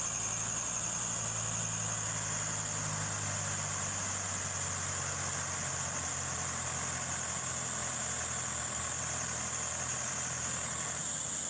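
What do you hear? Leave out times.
Diesel tractor engines running steadily under load while a loaded trolley is pulled across soft field soil.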